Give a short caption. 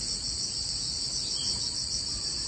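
Steady high-pitched drone of an insect chorus.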